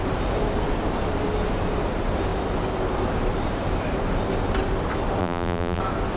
Alkmaar, Nederland - Wind en Bells
Alkmaar (shotgun and ambisonics)
Alkmaar, The Netherlands, 25 April 2014